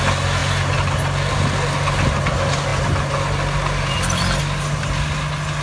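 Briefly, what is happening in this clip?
Small crawler bulldozer's diesel engine running steadily as the blade pushes dirt and rock.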